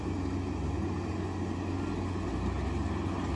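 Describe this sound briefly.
Diesel engines of a tracked excavator and a Komatsu D85EX bulldozer running steadily under load.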